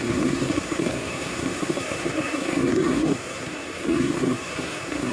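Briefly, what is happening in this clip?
Electric hand mixer (Miyako) running, its beaters whirring through thick cake batter as flour is mixed into whipped eggs and sugar. The motor sound surges unevenly as the beaters move through the batter.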